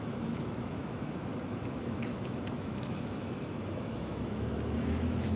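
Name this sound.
traffic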